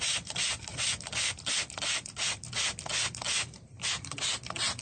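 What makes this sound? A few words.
spray bottle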